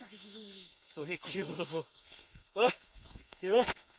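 Voices: a few short spoken phrases and calls, with gaps between them.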